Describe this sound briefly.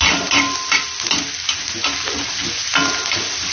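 Chopped onions sizzling in oil on a flat tawa, with a spatula scraping and tapping against the pan in quick, irregular strokes.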